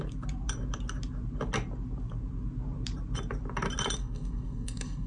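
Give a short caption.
Small metal snowflake tea-light-holder pieces clicking and clinking as they are handled and fitted together. There are a few separate light taps.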